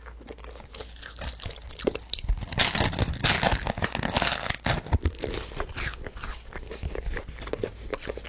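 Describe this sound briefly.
Crisp bites and crunchy chewing of edible coloured paper, a thin wafer-paper sheet lightly toasted in a frying pan, which makes it crunch. The bites and chews come in repeated clusters, picked up close to the microphones.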